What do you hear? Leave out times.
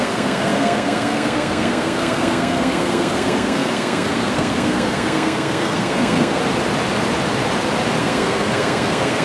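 A Toyo Rapid Railway 2000 series electric train accelerates away from the platform: its traction motors whine, rising steadily in pitch, over a steady rush of wheels on rail.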